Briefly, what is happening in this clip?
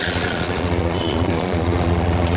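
TVS Apache RTR 160's single-cylinder fuel-injected engine being started on the electric starter after a throttle body clean.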